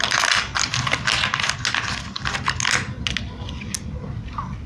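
Pattern blocks clicking and clattering as a hand picks through them and sets one down on a laminated sheet: quick runs of sharp taps, thinning out near the end.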